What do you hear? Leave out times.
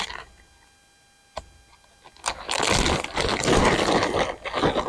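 Rummaging through a bag for a hot sauce packet.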